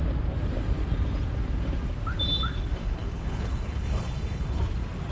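Steady low rumble of running vehicle engines and road traffic, with a couple of short high chirps about two and a half seconds in.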